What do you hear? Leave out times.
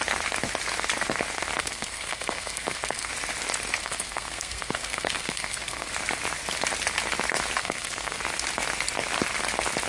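Steady rain falling in forest, a constant hiss.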